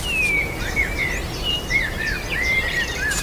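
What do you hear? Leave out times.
Many small birds chirping in short, quick rising and falling calls over a steady outdoor background.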